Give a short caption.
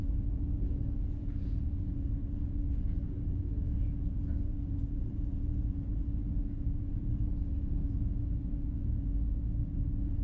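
Steady low rumble with a constant hum, the background noise of a classroom.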